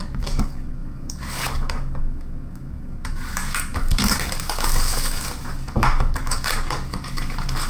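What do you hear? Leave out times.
Hockey card packs being torn open, with wrapper crinkling and cards clicking and shuffling.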